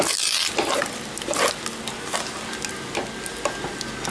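Thick ground-rice batter being stirred with a spoon in a stainless steel bowl: wet squelching with scattered taps and scrapes of the spoon against the steel, loudest in a short noisy scrape just after the start.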